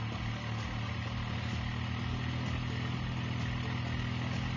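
A farm tractor's diesel engine running steadily while the tractor is bogged in deep paddy-field mud and working to pull itself free. Faint ticks come about once a second over the engine.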